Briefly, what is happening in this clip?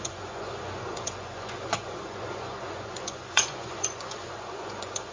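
Computer mouse clicking: about a dozen sharp clicks, several in quick pairs like double-clicks.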